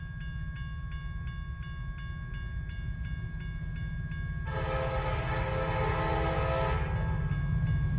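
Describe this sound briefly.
Norfolk Southern SD60 diesel locomotive's horn sounding for a grade crossing.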